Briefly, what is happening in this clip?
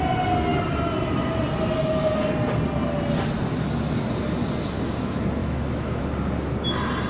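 Kintetsu electric train moving slowly beside the platform.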